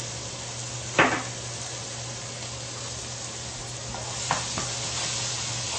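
Bell peppers, onions and cherry tomatoes sizzling steadily in a frying pan, with one sharp knock about a second in. Near the end a wooden spoon clicks against the pan as the vegetables are stirred, and the sizzle grows a little louder.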